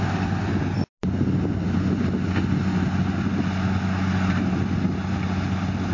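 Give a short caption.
Komatsu D53P bulldozer's diesel engine running steadily under work, a constant low hum.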